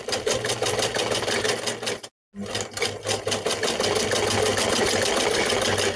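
Sewing machine stitching a seam: a fast, even rattle of the needle over a steady low hum. It stops briefly about two seconds in, then runs again.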